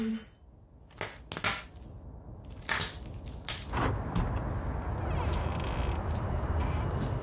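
A brief silence, then a scattering of sharp clicks and clinks of small hard objects over a few seconds, then faint steady low room noise.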